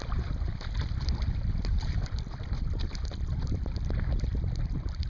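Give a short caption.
Wind buffeting the microphone in a low, uneven rumble over water slapping and splashing against a kayak hull moving through choppy water.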